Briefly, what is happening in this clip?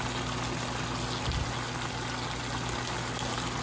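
A cabbage and tofu stir-fry sizzling in a frying pan.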